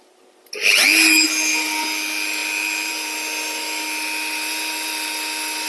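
Hand-held rotary carving tool with a Kutzall carbide burr spinning up about half a second in, its pitch rising, then running at a steady whine as the burr carves into ash wood.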